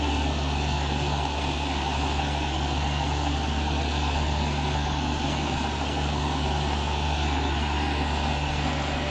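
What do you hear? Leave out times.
Heavy diesel engine of a rail utility vehicle (UTV) running steadily with a deep, even hum.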